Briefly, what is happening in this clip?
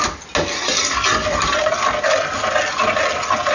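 Steel ladle stirring and scraping around a stainless steel pot of thick rabri (reduced milk).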